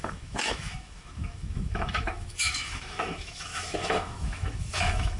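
Tin snips cutting thin painted sheet-metal trim, and the trim being bent and creased by hand: irregular light metallic clicks, snips and crinkles, over a low rumble.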